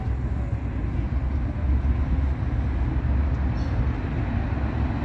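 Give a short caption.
Steady low rumble of city street traffic, with no single vehicle standing out.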